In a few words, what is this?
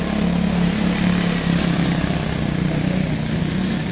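race car engine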